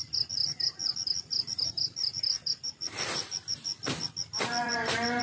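Crickets chirping in a fast, even, high pulse. About two and a half seconds in there is a brief swish, and in the second half come sharp knocks about every half second and a long call that drops in pitch as it ends.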